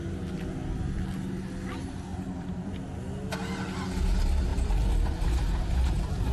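A vehicle engine running steadily, with a heavy low rumble that comes in about four seconds in and lasts about two seconds.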